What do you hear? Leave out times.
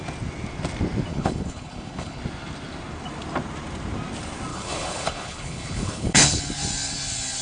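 Semi truck fire crackling and popping.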